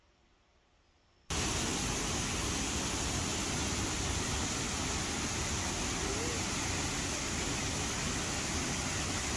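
Loud, steady rushing of a waterfall that cuts in suddenly about a second in, after a quiet start.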